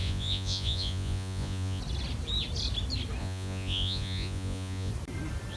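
Birds chirping: several short calls in three small groups over a steady low rumble.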